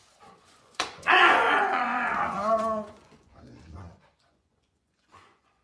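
A sharp knock, then a dog's drawn-out vocal whine of about two seconds, dropping in pitch at the end, followed by a short low grumble.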